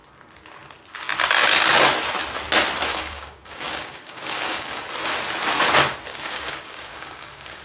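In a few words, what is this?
plastic bag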